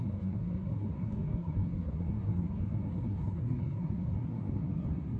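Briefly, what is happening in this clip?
Steady airliner cabin noise at a window seat: the drone of the engines and rushing air, with a low even hum underneath.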